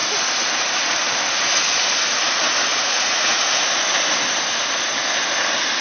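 A tall waterfall plunging off a cliff into a pool: a steady, even rush of falling water with a hissy top.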